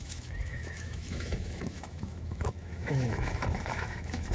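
Black plastic shopping bags full of groceries being handled, rustling, with a few sharp knocks and clicks, the loudest near the end, over a steady low hum.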